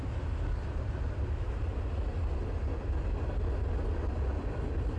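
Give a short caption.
CSX diesel-hauled freight train passing close by.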